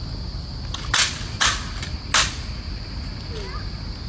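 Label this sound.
rifle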